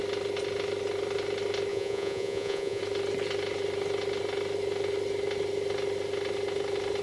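Electric motor of a restored shop display turntable running at a steady speed, a constant hum with faint irregular ticking.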